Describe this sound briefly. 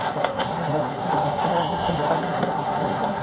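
A steady mechanical hum, like a motor running.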